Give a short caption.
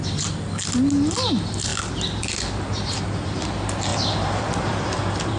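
Close-up crunching and chewing of raw water-spinach (morning glory) stalks, a run of crisp snaps and crackles.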